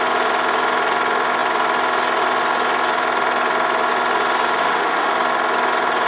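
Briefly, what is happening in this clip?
Home-movie film projector running: a steady mechanical whir and clatter from its motor and film transport, with a constant set of tones.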